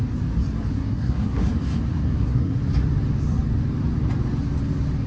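Bus heard from inside the driver's cabin while driving: a steady low rumble of engine and road noise.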